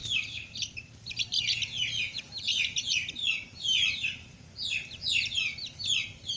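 Parrot-beak long-tail chickens' chicks peeping: a rapid string of high calls, each falling in pitch, several a second with only short gaps.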